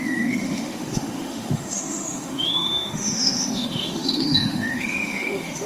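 Small birds chirping and singing in many short calls and whistles over a steady low background noise.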